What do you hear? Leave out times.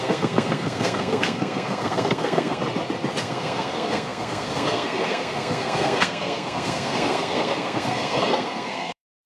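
JR Freight EF210 electric locomotive hauling a container freight train close past.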